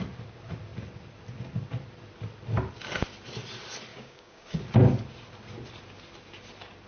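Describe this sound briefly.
A boning knife and gloved hands working a raw roe deer saddle on a wooden cutting board.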